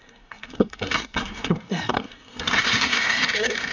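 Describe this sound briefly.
Work gear being handled on a gravel driveway, with a floor jack being set up under a car: scattered knocks and clatter.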